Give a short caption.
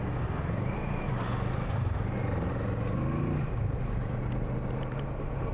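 Motorcycle engine running under a steady rush of wind and road noise.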